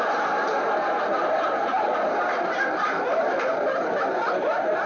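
Sitcom laugh track: a crowd of studio audience laughing, holding at a steady level.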